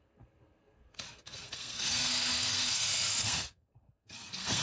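Power drill with a twist bit boring into the wooden front of a drawer box to move a screw hole slightly higher. It runs up, holds a steady whine for about a second and a half, then stops abruptly, with a short second burst near the end.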